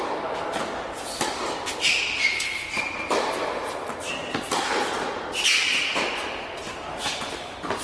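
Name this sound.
tennis rally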